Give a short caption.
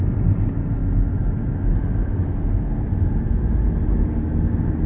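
Steady road and engine noise heard from inside a moving car: a low rumble with a faint, even engine drone.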